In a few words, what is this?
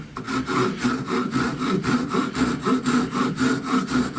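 hand saw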